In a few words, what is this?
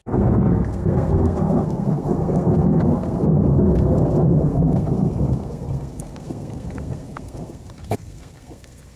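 thunder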